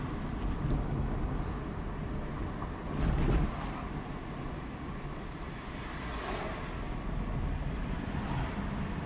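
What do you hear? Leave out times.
Nissan Primera driving in town traffic, its engine and road noise heard from inside the cabin as a steady low rumble.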